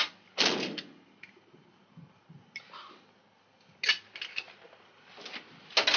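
Clusters of short knocks and clinks as objects, among them a small glass bottle, are handled at a desk. There are quick taps at the start, a heavier knock about half a second in, and more clattering around the middle and near the end.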